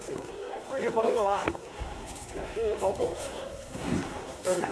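Indistinct voices with no clear words, and a few sharp clicks of footsteps on the forest floor; the loudest click comes about one and a half seconds in.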